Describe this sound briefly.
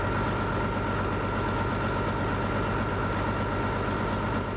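Detroit Diesel Series 60 inline-six diesel engine idling steadily and loudly, running to build the oil pressure that feeds the oil-sampling port.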